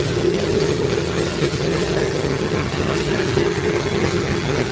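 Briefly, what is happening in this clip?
Loaded covered hopper cars of a grain train rolling past at speed: a steady loud rolling of steel wheels on rail, with the clickety-clack of wheels over rail joints.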